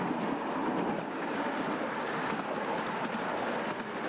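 Steam-hauled 7.25-inch gauge miniature railway train running, its wheels clattering steadily over the track, heard from a riding car.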